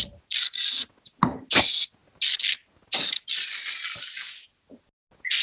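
Stylus pen scribbling on a touchscreen, a series of short scratchy strokes with one longer stroke in the middle, as the pen is tested to see whether it will write.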